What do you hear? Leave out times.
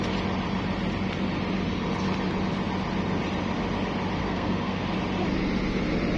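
Parked intercity coach bus idling.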